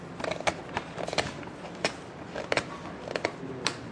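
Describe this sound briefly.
A knife cutting and shaving green wood while a wooden spoon is carved by hand.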